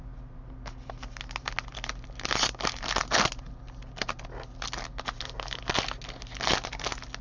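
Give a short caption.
Plastic shrink wrap and a foil card-pack wrapper being torn and crinkled open by hand, in irregular crackling rustles, as a box of hockey cards is unwrapped and its pack opened.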